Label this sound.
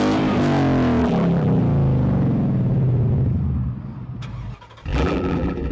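car exhaust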